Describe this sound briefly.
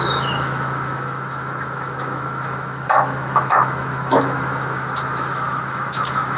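Power drill/driver backing screws out of a pellet grill's sheet-metal hopper, in short bursts with clicks.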